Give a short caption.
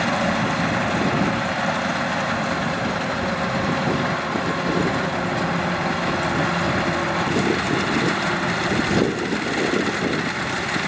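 Kubota DC-105X crawler rice combine harvester running steadily as it cuts and threshes rice, its diesel engine and machinery turning over together.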